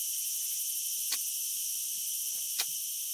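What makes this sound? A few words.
hoe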